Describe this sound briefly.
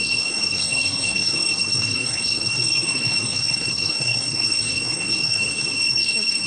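A steady, high-pitched drone of cicadas.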